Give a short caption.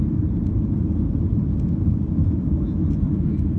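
Steady low rumble of a jet airliner's engines and rushing air heard from inside the passenger cabin during the climb after takeoff.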